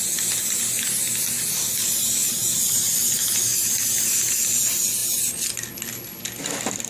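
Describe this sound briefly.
Aerosol spray paint can hissing in long continuous sprays over a steady low hum.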